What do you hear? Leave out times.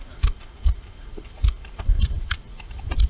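Irregular clicks of a computer keyboard and mouse being worked at a desk, with a few soft low thuds among them.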